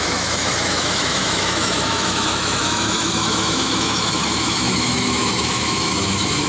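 A tractor engine running steadily.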